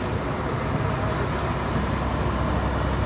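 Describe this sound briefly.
Hitachi hydraulic excavator's diesel engine running steadily under load as it swings a loaded bucket over a dump truck.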